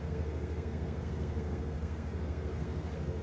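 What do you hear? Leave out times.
An engine running steadily: a low, even hum with a fast, fine flutter and no change in speed.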